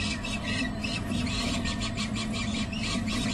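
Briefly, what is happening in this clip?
Downy bird-of-prey chicks in a nest box giving rapid, continuous high squealing begging calls while an adult feeds them.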